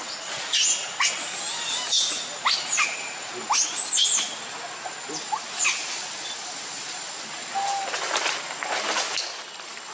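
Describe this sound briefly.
Birds chirping: scattered short, quick high-pitched chirps and sweeping calls.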